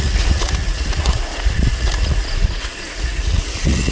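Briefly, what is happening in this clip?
Wind buffeting the microphone over a low, uneven rumble from a hardtail mountain bike rolling fast along a bumpy dirt trail.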